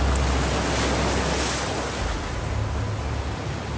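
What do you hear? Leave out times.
Ocean surf: waves breaking and washing.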